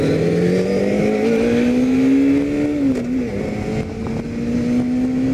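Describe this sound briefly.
Kawasaki ZZR400N motorcycle's inline-four engine accelerating.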